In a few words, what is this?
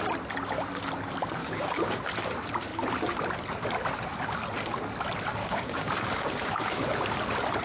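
paper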